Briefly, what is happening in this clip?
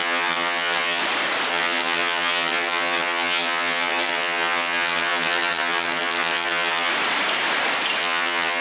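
Hail and heavy rain pelting paving stones, a loud, steady hiss that does not let up.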